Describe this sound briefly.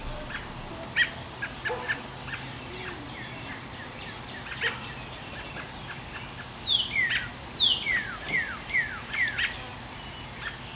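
Birds chirping in repeated quick runs of falling notes, with scattered single chirps.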